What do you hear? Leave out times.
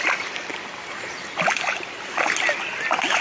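A hooked grayling splashing at the surface several times.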